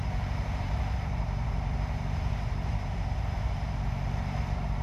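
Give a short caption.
Light single-engine airplane's piston engine and propeller droning steadily on final approach.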